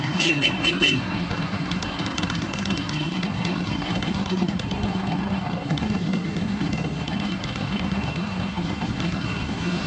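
A vehicle horn gives a quick run of short beeps about half a second in, over a motorcycle engine running steadily with traffic noise.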